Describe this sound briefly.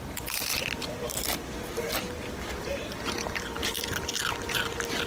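Small dog biting and chewing a crisp chip: a few faint, sharp crunches.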